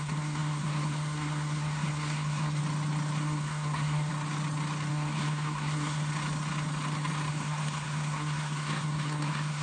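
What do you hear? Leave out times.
Electric grinder running steadily with its abrasive held against a metal part, a constant motor hum under a grinding hiss.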